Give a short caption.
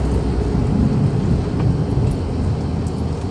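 Car driving, heard from inside the cabin: a steady low rumble of engine and road noise.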